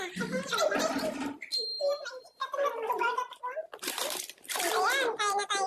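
Indistinct voices talking in a room, a child's voice possibly among them, with brief noisy bursts between the words.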